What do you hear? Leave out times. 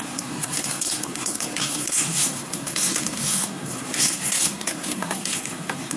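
Crinkling and clicking of a thin clear plastic tray of watercolour paint tubes as it is slid out of its cardboard box and handled, in quick irregular bursts.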